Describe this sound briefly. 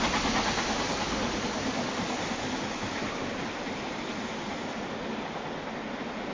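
Two LMS Black Five 4-6-0 steam locomotives working hard away from the listener with a train of coaches: rapid exhaust beats and the rumble of the train.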